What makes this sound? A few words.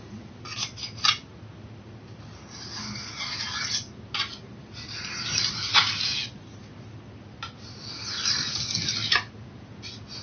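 knife sharpening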